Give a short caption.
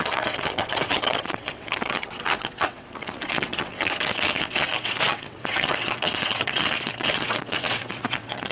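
Irregular rustling and crinkling with many small clicks, from hands handling something small, over a low steady hum.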